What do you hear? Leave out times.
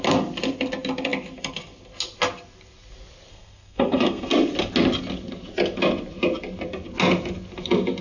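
Hand screwdriver undoing two screws from the sheet-metal back of a tumble dryer: two spells of rapid clicking and metal scraping, one for each screw, with a short pause between them.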